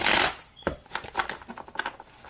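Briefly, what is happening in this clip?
A deck of tarot cards being shuffled by hand.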